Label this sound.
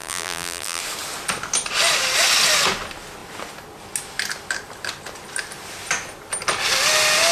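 drill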